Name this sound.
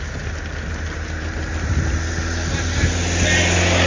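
vehicle engine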